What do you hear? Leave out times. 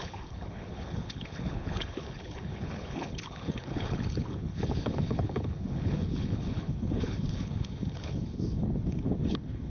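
Wind buffeting the microphone in a steady low rumble, with water splashing and lapping against a kayak's hull at irregular moments as it moves over rippled sea.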